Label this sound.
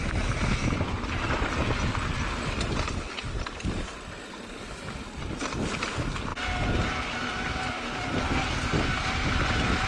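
mountain bike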